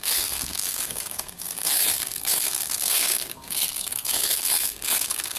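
Clear plastic bag around a squishy toy crinkling as a hand squeezes and turns it, in a continuous uneven rustle that swells and fades.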